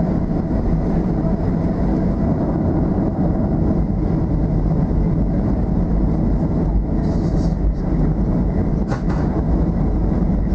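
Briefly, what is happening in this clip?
Steady cabin rumble of a Boeing 737-800 heard from inside the passenger cabin, the CFM56-7B engines and airframe running while the aircraft is on the ground.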